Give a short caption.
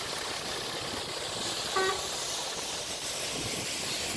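Heavy diesel truck engine, a Scania R450, idling steadily.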